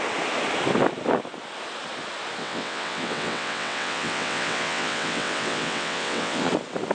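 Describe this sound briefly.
Pacific surf breaking and washing up a beach as a continuous rushing wash that swells and eases with the waves, with wind buffeting the microphone.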